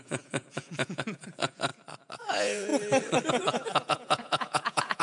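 Rapid, rhythmic chuckling laughter, a quick run of short falling 'heh' sounds, growing fuller about two and a half seconds in.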